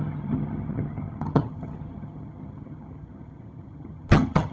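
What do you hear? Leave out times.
Aerial fireworks bursting: about eleven sharp bangs at uneven intervals, some in quick pairs, each trailing off in an echo.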